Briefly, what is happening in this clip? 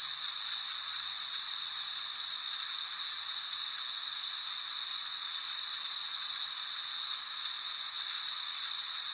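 Continuous white noise: a loud, even, unchanging hiss, strongest in the high register.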